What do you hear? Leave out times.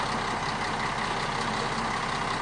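Steam locomotive moving slowly.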